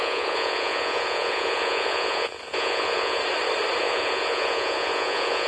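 Steady FM radio hiss from a Yaesu FT-817ND handheld receiving the SO-50 satellite's downlink, with a brief dip a little before halfway through. The satellite signal is nearly lost as the handheld antenna drifts off the satellite.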